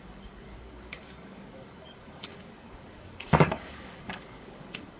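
Small clicks and rustles of a cable and wire stripper being handled, with one louder clatter about three and a half seconds in as the metal wire stripper is set down on the wooden table.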